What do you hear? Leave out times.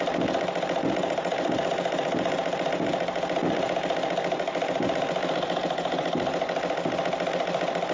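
A steady, rapid mechanical-sounding buzz, like a small motor or sewing machine.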